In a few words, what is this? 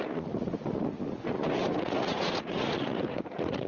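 wind noise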